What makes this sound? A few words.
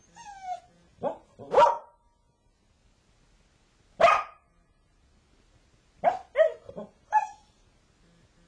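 dog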